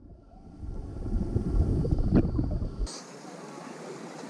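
Muffled low rumble of water moving around a camera held underwater. About two and a half seconds in it cuts abruptly to the steady hiss of open sea water and wind on the microphone above the surface.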